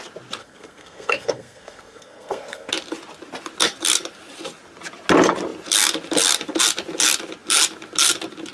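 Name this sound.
ratchet wrench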